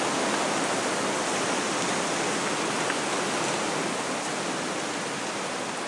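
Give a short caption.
Steady rushing wind in bare woodland trees, an even noise with no distinct events.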